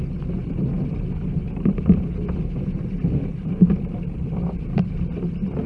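Bat roost ambience: a steady low rumbling noise with a few sharp clicks, the loudest about two and four seconds in.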